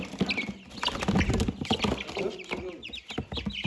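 A crowd of young chicks peeping in many short, high cheeps, over a dense rattling patter of chicken feed being poured into feeders.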